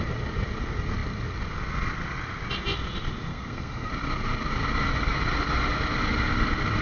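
A Honda CBR150R's single-cylinder engine running as the motorcycle rides through traffic, mixed with steady wind noise on the bike-mounted camera's microphone. A brief high-pitched chirp comes about two and a half seconds in.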